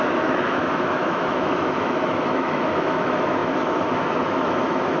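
Steady rushing hum of an R62A subway train standing at an underground station platform. Right at the end a clear single chime tone starts, the first note of the doors-closing chime.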